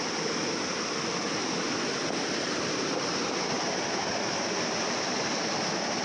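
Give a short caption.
A mountain stream and small waterfall cascading over rocks.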